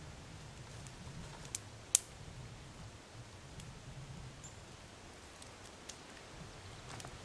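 A few sharp clicks or pops over a low steady background. The loudest comes a little after two seconds in, with a smaller one just before it.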